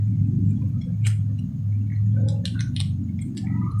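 Light clicks of small metal parts of a gas stove's burner valve and ignition assembly being handled and fitted together by hand: a single click about a second in, a quick run of clicks near the middle, and another near the end, over a low steady hum.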